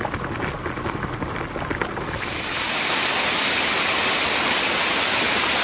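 A pan of mushrooms boiling hard, bubbling and popping; about two seconds in it gives way to the steady hiss of a forest creek rushing over rock.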